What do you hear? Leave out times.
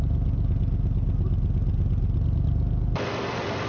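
1984 Ford F-150's carbureted 302 V8 running steadily soon after its first start in years.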